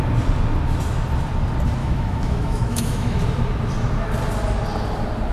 Berlin, Wannsee, S-bahn - station hall ambience
Berlin, S-Bahn station Wannsee, Saturday afternoon, station hall echos and ambience
(Sony PCM D50, DPA4060)
Berlin, Germany, 6 December 2014, 13:30